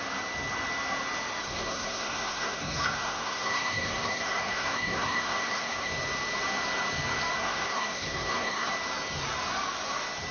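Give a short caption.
High-speed spindle of a CNC foam milling machine with a swinging head, its cutter carving a block of EPS foam: a steady high-pitched whine over a continuous rushing hiss.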